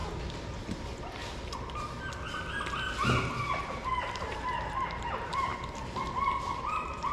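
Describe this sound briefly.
Shih Tzu puppies whimpering.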